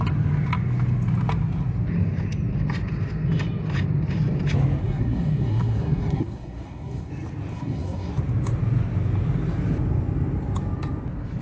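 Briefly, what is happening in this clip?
Scattered light clicks and taps of a screwdriver and fingers handling the plastic case and circuit board of a toy tape recorder.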